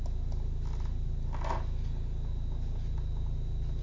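Steady low electrical hum, with a few faint clicks and one short soft sound near the middle.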